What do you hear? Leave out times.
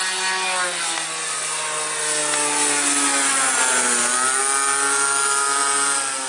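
O.S. GT15 single-cylinder two-stroke gasoline engine and 14x8 wood propeller on a Hangar 9 Ultra Stick RC airplane, running in flight as the plane passes overhead.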